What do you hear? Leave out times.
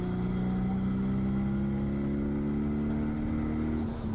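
Turbocharged Toyota 2JZ straight-six engine in a Mazda RX-8, heard from inside the cabin with road and tyre noise.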